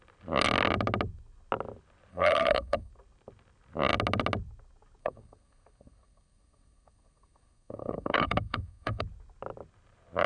workum, het zool: marina - the city, the country & me: marina, sailboat, belaying pin
wooden belaying pin of a sailboat, contact mic recording
the city, the country & me: august 2, 2012